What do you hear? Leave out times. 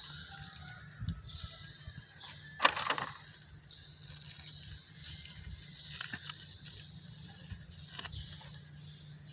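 Plastic packaging and small accessory parts of a new action-camera kit being handled.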